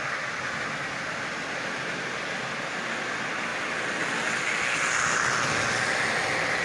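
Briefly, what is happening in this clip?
Lionel electric toy trains running on metal track.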